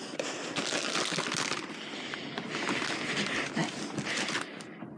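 Close rustling and crinkling handling noise, as from clothing and hands rubbing against a phone's microphone while it is jostled. It comes in two denser bouts, about a second in and again between three and four and a half seconds in.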